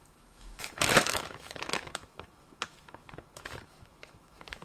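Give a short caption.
Kitchen handling sounds: a spoon scraping potato salad out of a mixing bowl into a plastic storage container.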